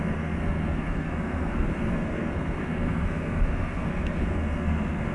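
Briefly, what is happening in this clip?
Steady low hum and hiss of room background noise, unchanging throughout.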